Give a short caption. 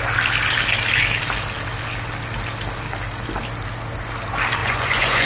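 Marinated chicken pieces sizzling in hot oil in a frying pan.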